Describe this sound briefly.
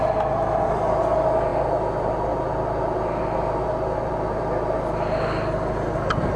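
High-pressure drain jetter running steadily while its hose and nozzle are fed into a floor drain, a continuous mechanical drone.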